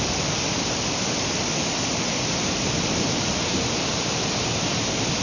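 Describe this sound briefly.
Large waterfall in heavy spate: a loud, steady rush of falling water.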